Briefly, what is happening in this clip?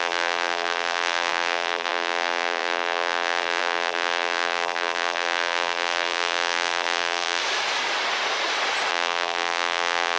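Loaded coke hopper cars of a freight train rolling past: the steady rumble and clatter of steel wheels on the rails.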